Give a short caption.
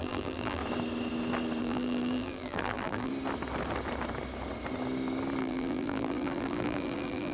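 Adventure motorcycle's engine running at steady revs on a dirt road.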